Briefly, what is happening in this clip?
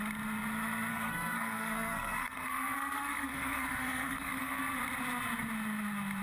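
Yamaha R6's inline-four sport-bike engine running hard at high revs on track. Its pitch climbs.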